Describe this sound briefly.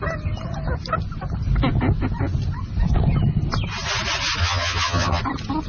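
Young chickens clucking and calling in short, pitched cries, with scattered knocks and taps around them.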